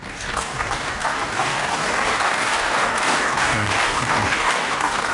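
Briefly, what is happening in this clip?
Audience applauding.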